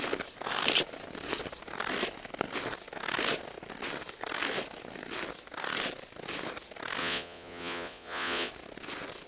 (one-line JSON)
{"title": "Green Ln, Malton, UK - walking on frozen snow and ice ...", "date": "2019-02-03 08:50:00", "description": "walking on frozen snow and ice ... parabolic ...", "latitude": "54.12", "longitude": "-0.56", "altitude": "89", "timezone": "Europe/London"}